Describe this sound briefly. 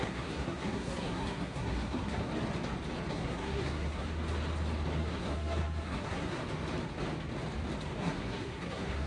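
Steady rain falling, an even hiss of rainfall.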